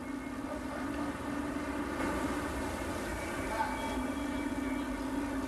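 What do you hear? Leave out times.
Air-raid sirens and vehicle horns sounding together in one long, steady, slightly wavering tone: the signal for the nationwide three minutes of silence in mourning for the earthquake dead.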